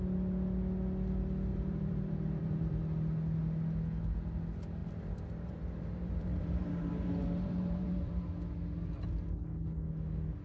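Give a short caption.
Fiat Stilo Abarth 2.4 20V five-cylinder engine running hard at steady revs.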